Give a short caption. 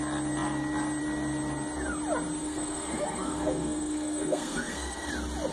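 AXYZ 6010 CNC router's axis drive motors whining up and down in pitch, again and again, as the gantry and spindle head traverse to the limits of each axis.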